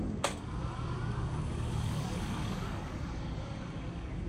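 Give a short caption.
Street traffic: a steady low rumble.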